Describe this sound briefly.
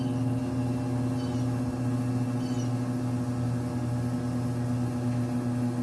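Beckman J2-21 refrigerated centrifuge spinning its rotor, a steady machine hum with a strong tone that slowly drops in pitch as the rotor slows from about 17,500 to about 14,500 rpm.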